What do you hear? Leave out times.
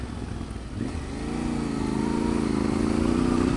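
Yamaha Tenere 700's 689 cc parallel-twin, breathing through an aftermarket full exhaust (Akrapovic header, Scorpion slip-on), heard on board the moving bike.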